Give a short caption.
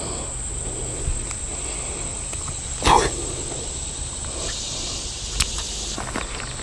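Fishing tackle handled while lures are swapped: a few sharp clicks.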